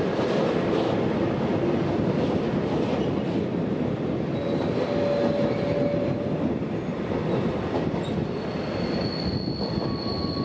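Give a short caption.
Long freight train of box wagons rolling past on curved track: a steady rumble of wheels on rail, with wheels squealing at several different pitches that come and go.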